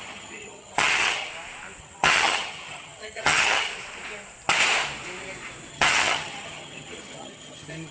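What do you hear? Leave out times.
Nine gunshots from a shooter firing a course of fire on the range, each a sharp crack with a short ringing tail.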